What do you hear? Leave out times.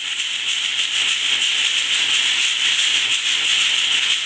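Homemade rain sticks made from discarded tubes being tipped, the filling trickling through them in a steady rain-like hiss full of fine clicks.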